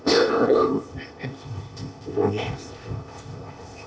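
A person coughing: a sudden loud cough of two quick bursts about a quarter second in, followed by faint murmured voices in the room.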